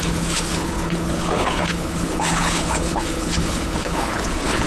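Plastic spreaders scraping and ticking against each other and a mixing board as polyester body filler with hardener is mixed and wiped off, over a steady low hum.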